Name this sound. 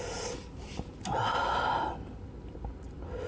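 breathing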